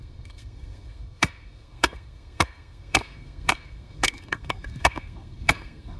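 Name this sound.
hatchet batoning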